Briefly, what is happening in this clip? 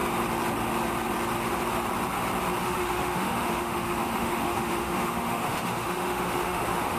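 Small petrol engine of a hydraulic rescue-tool power unit running steadily at a constant speed, an even drone with no change.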